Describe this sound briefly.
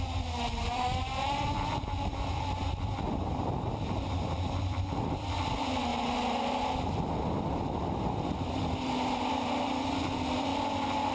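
FPV quadcopter's electric motors and propellers whining, the pitch rising and falling with throttle, heard through the GoPro mounted on the craft, with a low steady hum beneath.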